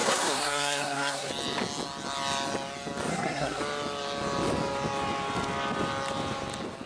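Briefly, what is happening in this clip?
Radio-controlled model airplane's engine and propeller droning as it flies past.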